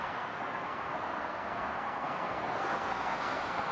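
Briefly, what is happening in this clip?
Motorway traffic passing below: tyre noise and engines of lorries and cars, a continuous rush that swells as each vehicle goes by.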